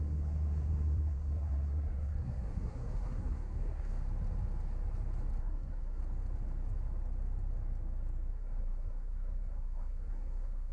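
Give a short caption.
1966 Triumph Spitfire's four-cylinder engine running as the car drives along, heard from the open cockpit with the top down.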